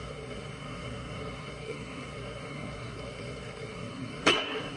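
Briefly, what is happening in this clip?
MaxJax M6K lift's electric hydraulic pump running with a steady hum as it raises the car. The posts' safety locks snap into place on the way up.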